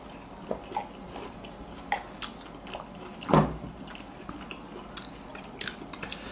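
Close-miked eating sounds: people biting and chewing soft, wet egg momo dumplings, with small mouth clicks and smacks scattered throughout. A single louder knock comes about three and a half seconds in.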